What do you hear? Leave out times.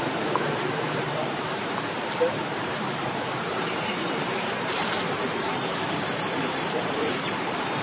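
Steady high-pitched insect chorus, with a couple of faint short chirps over it.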